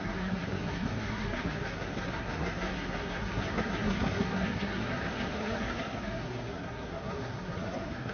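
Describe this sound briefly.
Passenger train hauled by an ALCO diesel locomotive running steadily along the track. The locomotive's multi-tone horn sounds three blasts.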